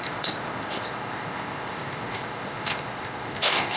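A few small metal clicks as a wrench and pliers tighten a bolt and nut against a drilled steel disk, then a louder metal clatter about three and a half seconds in as the hand tools are handled on the steel bench.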